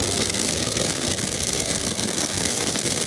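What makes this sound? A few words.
firework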